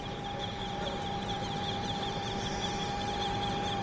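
Main spindle headstock of a Tornos Swiss GT 13 Swiss-type lathe being jogged: a high servo whine made of rapid flickering chirps, over a steady hum of shop machinery.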